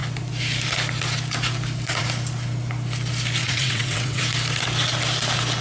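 Sheet paper rustling and crinkling while a strip of painter's tape is pressed and folded over the edge of a paper stencil, with small scattered clicks and crackles. A steady low hum runs underneath.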